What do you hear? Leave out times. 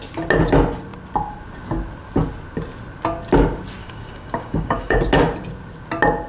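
A spatula stirring and scraping duck meat, chillies and spices around a stainless steel pot, with irregular clacks and scrapes against the metal.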